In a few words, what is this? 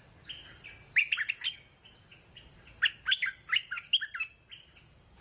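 bulbul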